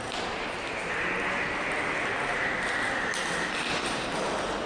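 Table tennis rally: the ball clicking sharply off the paddles and the table, a few irregularly spaced clicks.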